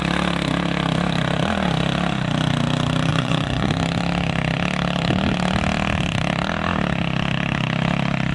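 Dirt bike engine running steadily, its revs rising and falling a little.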